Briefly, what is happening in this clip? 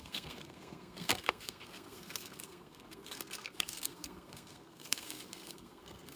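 Folded paper leaflet rustling and crinkling as it is handled and unfolded, with scattered small clicks and taps.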